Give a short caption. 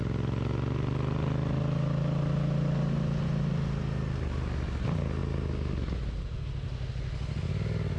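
A 2019 Yamaha MT-07's parallel-twin engine running through a Yoshimura R77 carbon-fibre exhaust while riding at low speed. Its pitch rises and falls several times as the throttle is opened and eased off.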